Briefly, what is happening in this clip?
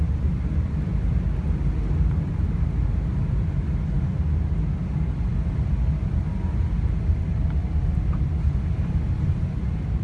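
Cabin sound of a Boeing 777-300ER's GE90 engines at takeoff thrust.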